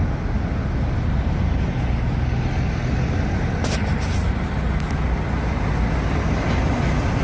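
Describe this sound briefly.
Road traffic: steady car engine and tyre noise, with cars passing.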